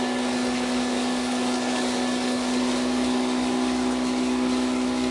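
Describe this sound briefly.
1980 Hoover High Power Compact Exclusive (U2132) upright vacuum cleaner running steadily on its hose tools, just switched on.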